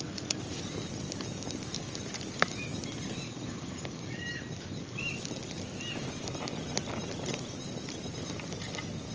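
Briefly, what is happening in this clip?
Small open wood fire crackling with scattered sharp pops, with faint small-bird chirps in the background.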